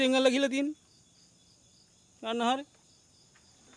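Crickets chirring faintly and steadily in high-pitched bands. A voice speaks over them in the first second and again briefly past the middle.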